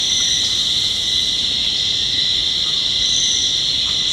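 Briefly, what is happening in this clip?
Dense, steady chorus of cicadas and crickets in tropical forest: a continuous high shrill with a thinner, higher buzz above it and a faint steady whistle-like tone below.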